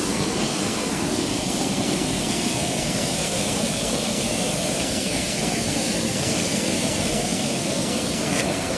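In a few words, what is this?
rushing water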